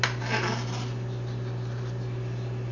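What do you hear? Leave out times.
A chef's knife clicking against a stainless steel mixing bowl and scraping minced clams off its blade.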